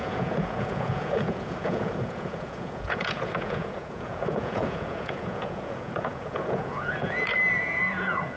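Two bull elk fighting in the rut in a river: heavy splashing and churning water with several sharp antler clacks. Near the end a bull gives a high, whistling squeal.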